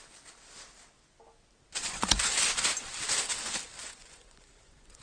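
Dry fallen leaves rustling and crunching under a dog's paws as it scuffles through them, in uneven bursts, with one sharp knock about two and a half seconds in.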